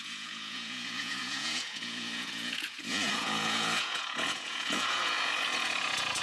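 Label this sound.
motorcycle engine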